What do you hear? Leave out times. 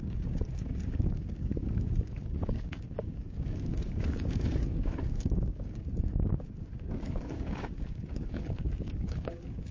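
Wind buffeting the camera microphone and the rattle and clatter of a Commencal Meta AM V4 mountain bike riding fast over loose rocks, with many sharp knocks.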